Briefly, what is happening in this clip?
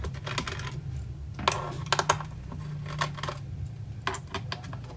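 Small screwdriver and hand tools working on a laptop's plastic bottom cover: irregular light clicks, taps and scrapes as the cover screws are undone and the case is handled. Under them runs a steady low hum.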